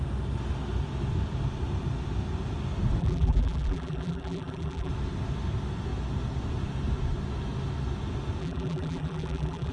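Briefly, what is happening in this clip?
Steady road and engine noise inside a moving car's cabin: a low rumble of tyres and engine.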